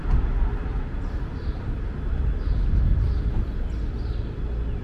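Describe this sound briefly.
City street traffic.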